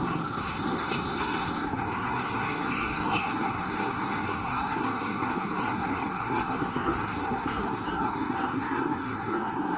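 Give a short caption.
Steady mechanical rumble from running machinery.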